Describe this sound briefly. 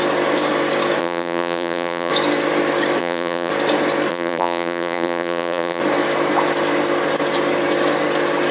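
Aquarium filter running: water splashing and trickling steadily over a steady hum, with small scattered drips.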